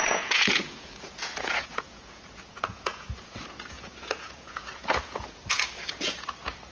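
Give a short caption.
Copper rivets and washers being pushed together by hand through a leather sheath.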